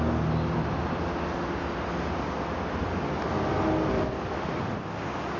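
Coaster commuter train's bilevel cars rolling past and away on the rails, a steady rumble of wheels on track.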